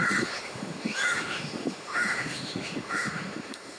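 A crow calling faintly, four short cawing calls about a second apart. A single sharp click near the end.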